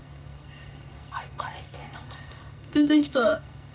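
A young woman speaking softly, half-whispered: a faint murmur about one and a half seconds in, then a short, louder phrase about three seconds in. A faint steady low hum lies underneath.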